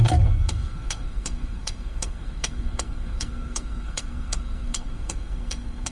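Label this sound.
turn-signal flasher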